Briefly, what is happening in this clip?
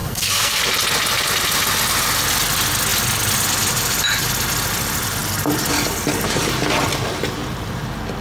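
Tomato puree hitting hot oil and ginger-garlic paste in a pan.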